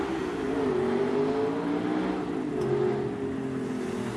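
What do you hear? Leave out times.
Audi R8's 4.2 V8 through an Armytrix valved exhaust, driving toward the camera with its note rising and falling as the throttle comes on and off.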